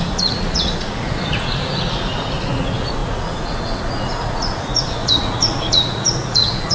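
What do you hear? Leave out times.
Forest songbirds singing.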